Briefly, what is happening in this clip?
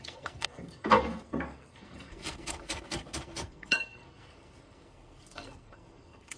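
Eggs being beaten in a ceramic bowl, with quick clinks and taps of the utensil against the bowl.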